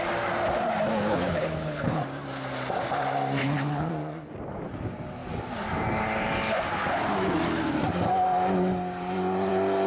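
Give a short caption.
Rally cars passing at full racing speed, one after another in about four short passes. The engines rev hard, their pitch rising and falling through gear changes, with tyre noise on the tarmac.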